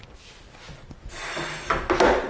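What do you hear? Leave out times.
A wooden trim board being handled and set on a miter saw's table: scraping and rubbing.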